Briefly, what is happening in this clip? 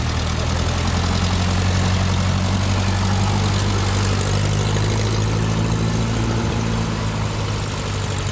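Ferguson TE20 tractor's four-cylinder engine running steadily under load as it pulls a mounted plough.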